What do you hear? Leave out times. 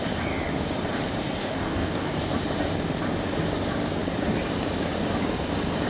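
Engines of a large multi-deck river passenger launch droning steadily as it passes, growing louder as it comes close.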